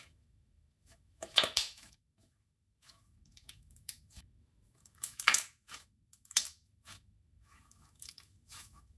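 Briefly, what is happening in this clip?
Glitter slime being squeezed, pressed and stretched by hand, giving short sticky pops and crackles at irregular intervals.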